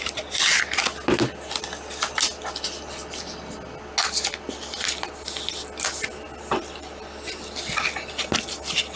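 Trading cards being handled and slid into thin clear plastic sleeves: irregular soft rustles and crinkles with sharp little clicks.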